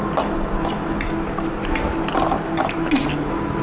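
Noisy eating of chow mein: irregular sharp clicks and scrapes, about two a second, the loudest about three seconds in.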